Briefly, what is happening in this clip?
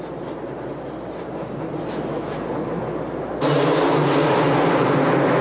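A pack of two-stroke supercross motorcycles racing, their engines revving hard together.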